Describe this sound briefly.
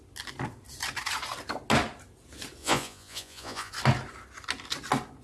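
Thin cardboard being cut out by hand.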